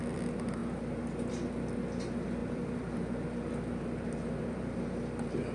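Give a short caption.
A steady low hum runs throughout, with faint, scattered mouth and fork clicks from someone eating.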